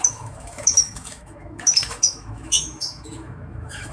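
Male lovebird giving short, shrill squawks in about four quick clusters as a hand grabs it in its cage: alarm calls at being caught.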